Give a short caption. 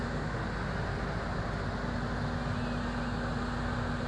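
Volvo crawler excavator's diesel engine running steadily at work.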